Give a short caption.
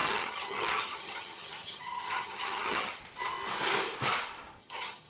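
Stock 540 brushed electric motor and gearbox of a Tamiya TL-01 radio-controlled truck whining in repeated throttle bursts, the pitch rising and falling as the truck speeds up and slows. It is on a test run after a rebuild with new bearings.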